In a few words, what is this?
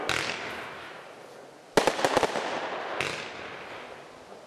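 fireworks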